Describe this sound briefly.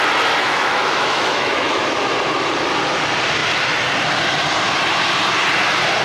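AV-8B Harrier II's Rolls-Royce Pegasus vectored-thrust turbofan running at hover thrust.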